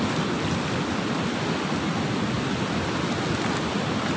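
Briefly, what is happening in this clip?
Steady, even rushing of fast, turbulent river water.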